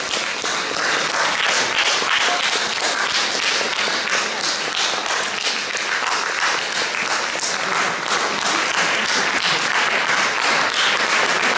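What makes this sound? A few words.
applause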